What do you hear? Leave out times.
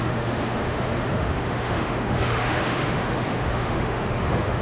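Water rushing steadily through the open spillway gates of Conowingo Dam, a hydroelectric dam, with a low hum underneath.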